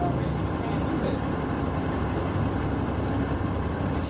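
City bus engine idling at the curb: a steady, even running noise with a faint, wavering high whine above it.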